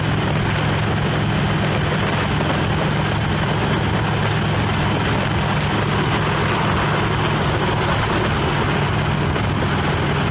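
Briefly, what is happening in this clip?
Harley-Davidson Road King's V-twin engine running steadily at highway cruising speed, mixed with heavy wind rush on the microphone.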